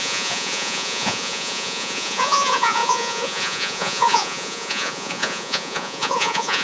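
Tomato sauce sizzling in a non-stick frying pan as a wooden spatula stirs it, with short scraping clicks of the spatula against the pan from about four and a half seconds in. Brief voice-like calls sound about two and a half seconds in and again a second and a half later.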